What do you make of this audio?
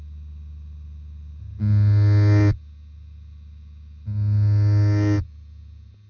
ELECArc-int 3ZAPS ASD lib-zoom-piezzo-stephan
buzz, distorted, techno, zap